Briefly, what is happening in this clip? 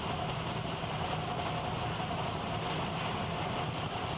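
Steady low hum and rumble inside an old tram car.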